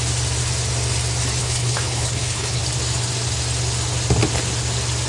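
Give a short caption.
Diced raw chicken sizzling in hot oil in a wok, over a steady low hum, with a few light taps of the spatula against the wok.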